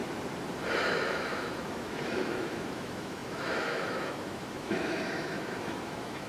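A woman breathing slowly and audibly, about four faint breaths in and out roughly a second and a half apart, paced to a mindful hand-tracing breathing exercise. There is a brief low blip just after the start.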